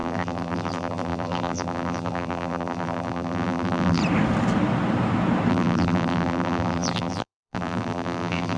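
House sparrows chirping: many short, high, falling chirps over a steady background hiss.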